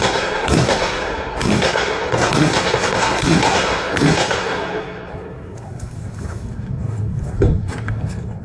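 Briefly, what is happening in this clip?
Gunshots on an outdoor range, each with a long echo.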